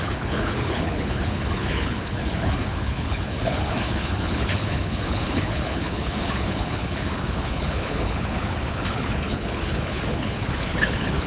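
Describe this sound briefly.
Freight train cars rolling past close by: a steady rumble of steel wheels on rail with the clickety-clack of wheels over rail joints.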